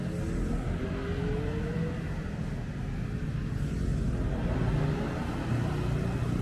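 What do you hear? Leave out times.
Street traffic.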